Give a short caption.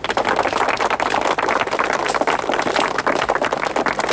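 A crowd applauding.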